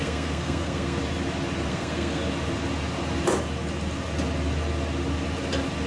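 Steady mechanical hum, like a fan or appliance running, with a few light clicks, the sharpest a little past halfway.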